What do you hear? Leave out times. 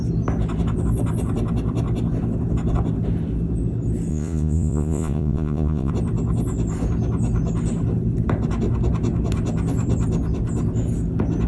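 A metal coin scratching the coating off a scratch-off lottery ticket: faint, quick, continuous scratching strokes with a few sharper clicks along the way.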